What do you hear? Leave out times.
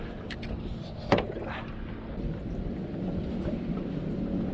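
Wind and water noise around a small boat at rest.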